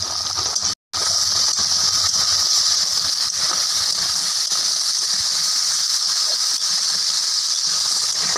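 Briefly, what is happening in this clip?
Chopped green mango sizzling steadily in mustard oil in a steel kadai.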